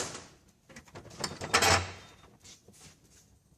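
Metal clanks and scraping as a steel bench vise is loosened and a section of a Graco piston pump is lifted out of its jaws. A sharp knock comes early, the loudest rattling clatter comes about one and a half seconds in, and a smaller knock comes near the end.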